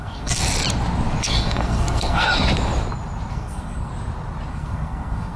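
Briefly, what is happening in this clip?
Outdoor ambience: birds calling over a steady low rumble.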